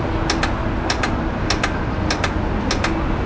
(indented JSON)
{
  "title": "Osaka northern downtown, Umeda district, in front of Hanshin deparment store - jammed bike rental machine",
  "date": "2013-03-31 18:20:00",
  "description": "jammed bike rental machine clicking as it's trying to release the bike",
  "latitude": "34.70",
  "longitude": "135.50",
  "altitude": "19",
  "timezone": "Asia/Tokyo"
}